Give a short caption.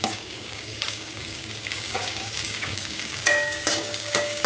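Spatula stirring and scraping chopped capsicum and onions around a metal kadai, with clicks and knocks against the pan over the sizzle of stir-frying on high flame.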